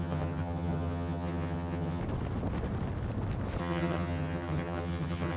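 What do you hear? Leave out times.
Heavy wind buffeting the microphone of a camera on a moving motorcycle, over the low drone of the engine and road at riding speed.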